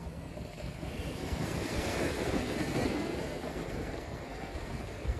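Surf washing onto a beach, one wave swelling and breaking about two to three seconds in, with wind buffeting the microphone.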